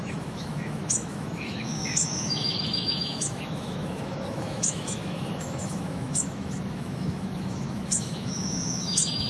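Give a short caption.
Birdsong.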